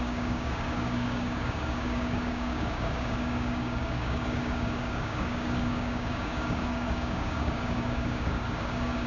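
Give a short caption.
205 series electric train running at speed. The whine of its external-fan traction motors sits over a steady rumble of wheels on rail.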